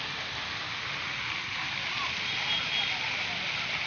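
Steady rushing and splashing of a large fountain's water jets, with faint voices in the background.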